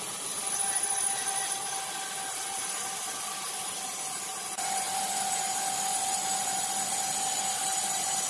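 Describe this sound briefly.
Horizontal band sawmill cutting lengthwise through a large squared timber.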